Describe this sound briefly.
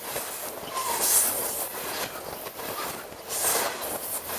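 Freight train passing at speed directly over a camera lying between the rails: a continuous rush and clatter of steel wheels on rail and rattling wagons.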